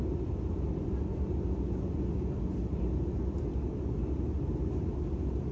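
Steady cabin noise of a twin-engine jet airliner in flight, heard from inside the cabin: a dense low drone of engines and airflow with a faint steady hum underneath.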